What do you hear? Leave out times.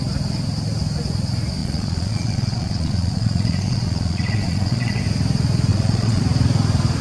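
Outdoor ambience.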